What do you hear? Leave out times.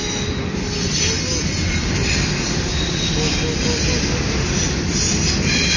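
Double-stack intermodal freight train rolling steadily past, a continuous rumble of wheels on rails with high-pitched wheel squeal over it.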